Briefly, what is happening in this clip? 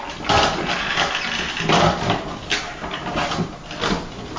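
Tin lunch-box body of a homemade airsoft claymore being handled: its metal lid and rat-trap latch clack shut in a series of sharp knocks against the plywood floor.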